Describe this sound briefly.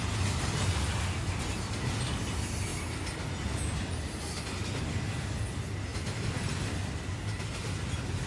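Double-stack intermodal container train rolling past: a steady low rumble of the well cars' steel wheels on the rails, with scattered brief high squeals and clicks.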